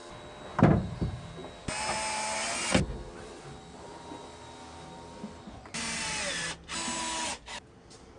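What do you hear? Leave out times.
Workshop handling sounds.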